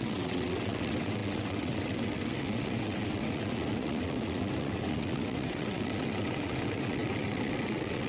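National threshing machine running steadily while bundles of dry cut crop are fed into it: a loud, even mechanical drone with a low hum.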